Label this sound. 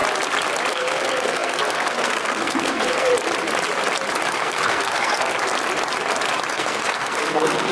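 audience applause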